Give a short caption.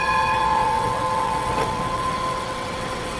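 A bell struck repeatedly at an uneven pace.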